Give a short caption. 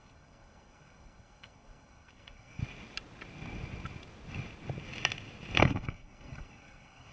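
Handling sounds on a kayak: scattered small clicks from the rod and baitcasting reel and knocks on the plastic hull.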